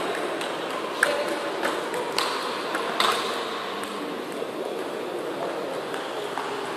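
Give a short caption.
Table tennis rally.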